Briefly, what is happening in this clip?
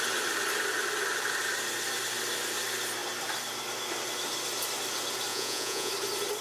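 Machine spindle driving a 9/16-inch roughing end mill as it plunges into a metal plate, boring the tap hole for a 5/8-18 thread in place of a drill. Steady cutting and motor noise.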